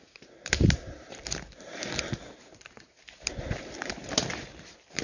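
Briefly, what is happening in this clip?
Footsteps pushing through dry conifer brash and fallen twigs, with irregular crackling and snapping.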